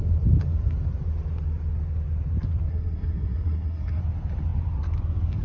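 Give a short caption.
Pickup truck tailgate being opened.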